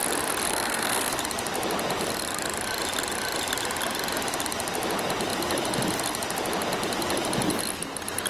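A fishing reel's drag ticking rapidly as a big red sea bream strips line off against it, twice in spells, over a steady rush of wind and sea.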